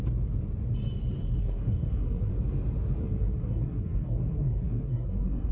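Cabin noise of a moving Maruti Suzuki S-Presso: a steady low rumble from its three-cylinder petrol engine and the road, heard from inside the car.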